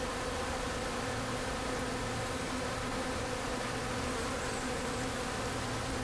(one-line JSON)
{"title": "Ruše, Slovenija - flies", "date": "2012-07-08 15:00:00", "description": "flies in the woods", "latitude": "46.50", "longitude": "15.44", "altitude": "1020", "timezone": "Europe/Ljubljana"}